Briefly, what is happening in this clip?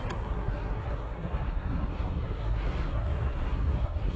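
Wind rumbling on the microphone of a moving bicycle, over road traffic.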